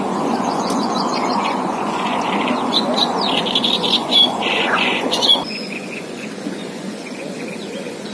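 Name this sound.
bird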